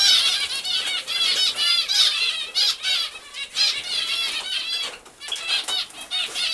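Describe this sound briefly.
A flock of small aviary finches chirping and twittering nonstop in many overlapping short high calls, with wings flapping as birds fly about the aviary.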